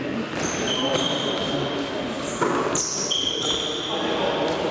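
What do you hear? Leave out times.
Indoor basketball game play in a gym hall: a basketball bouncing on the court, sneakers squeaking, and players calling out.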